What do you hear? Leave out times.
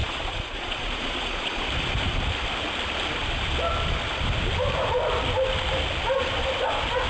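Running water of a stream flowing steadily.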